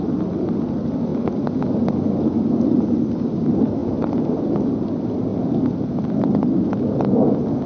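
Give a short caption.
Steady rain.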